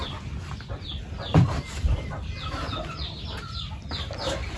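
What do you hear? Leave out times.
Chickens clucking with short, scattered calls, heard quietly, with a few louder short sounds among them.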